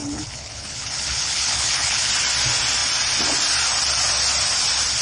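Soy sauce poured into a hot nonstick frying pan sizzles. The sizzle builds about a second in and holds steady as a loud hiss.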